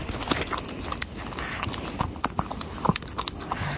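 Small dog eating chicken porridge from a bowl: quick, irregular wet smacks and clicks of lapping and chewing.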